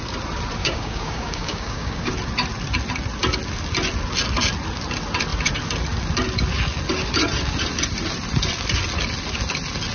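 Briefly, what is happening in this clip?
Takoyaki batter sizzling on a takoyaki grill plate, with frequent light clicks and scrapes of a metal pick turning the balls in their wells.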